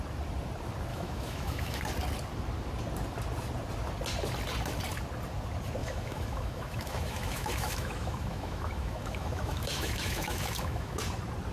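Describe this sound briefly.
A homemade hydraulic ram pump running beside a creek: steady trickling and splashing water.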